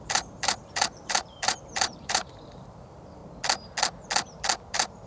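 Canon 80D DSLR shutter firing in quick repeated shots, about three sharp clicks a second. A run of eight clicks, a pause of about a second, then six more.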